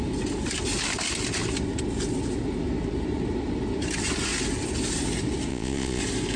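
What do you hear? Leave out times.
Steady low rumble of a parked car idling.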